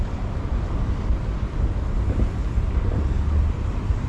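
Wind buffeting the microphone outdoors: a steady, uneven low rumble.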